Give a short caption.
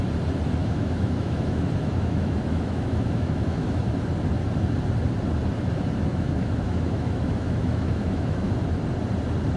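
Automatic car wash heard from inside the car: a steady low rumble of the wash machinery and water.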